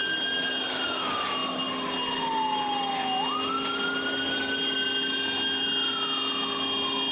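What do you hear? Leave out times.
Police patrol car siren on a slow wail.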